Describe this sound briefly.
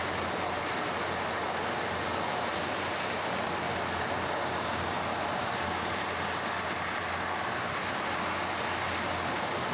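Jet aircraft engines running steadily: a constant rumbling roar with a faint high whine above it, unchanging throughout.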